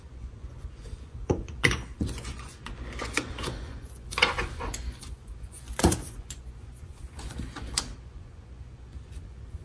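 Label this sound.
nail stamping tools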